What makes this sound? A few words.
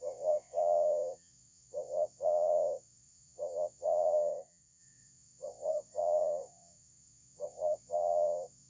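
dove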